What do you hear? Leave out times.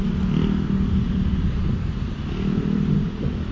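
Wind rushing over the microphone of an electric scooter riding through city traffic, with a low, steady hum of motor vehicles running alongside.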